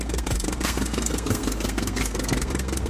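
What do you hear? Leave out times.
Engine sound of a radio-controlled model tractor running steadily, with dense rapid clicking over a low rumble.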